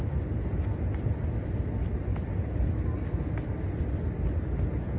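Wind buffeting the microphone of a handheld camera as the person filming walks, a steady low rumble. A few faint clicks come through it.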